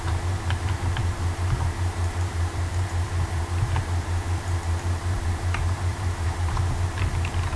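Computer keyboard keystrokes, a few scattered clicks at a time, as text is typed into table cells, over a steady low hum.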